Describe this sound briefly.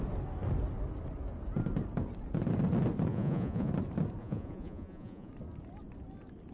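Fireworks going off.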